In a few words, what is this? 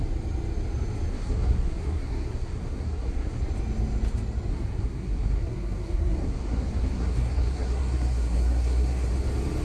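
bus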